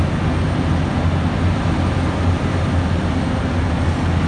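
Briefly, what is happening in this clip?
Liebherr 984 mining excavator's diesel engine running steadily under working load as the machine digs, swings and dumps soil into a dump truck: a deep, even engine drone.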